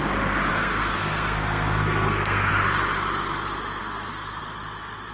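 A vehicle passing by: a broad noise with a low steady hum that swells to its loudest about two seconds in, then slowly fades. A sharp click comes near the start and a fainter one about two seconds in.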